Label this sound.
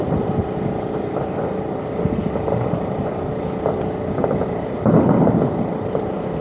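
fireworks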